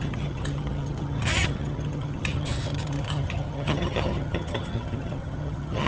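Hands handling wiring and braided wire loom around snowmobile handlebar controls: a few faint rustles, scratches and small plastic clicks, the longest about two and a half seconds in, over a low steady hum.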